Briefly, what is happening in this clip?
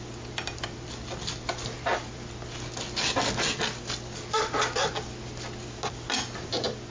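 Chef's knife cutting raw pork chops on a plastic cutting board: faint, scattered taps and clicks as the blade meets the board.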